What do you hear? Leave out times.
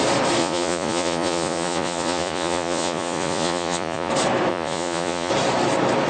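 Steady rubbing or sanding noise on the guitar's wood, even in level throughout, with a faint steady hum underneath.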